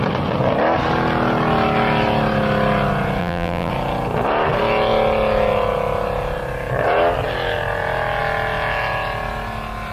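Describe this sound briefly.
High-performance cars drag racing at full throttle, engines running hard and loud.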